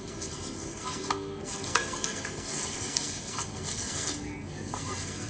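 Thin clear plastic wrapping crinkling and rustling as it is handled and pulled off a square glass container, with a couple of small clicks about a second in.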